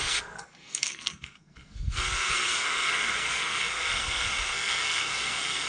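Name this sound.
airbrush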